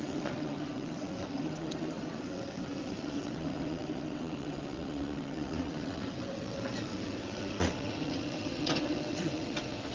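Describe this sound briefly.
Diesel engine of a JCB 3DX backhoe loader running steadily as it digs and loads soil into a tractor trolley.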